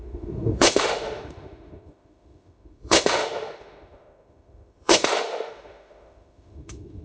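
AR-15-style rifle fired three single semi-automatic shots about two seconds apart, each sharp crack trailing off in an echo.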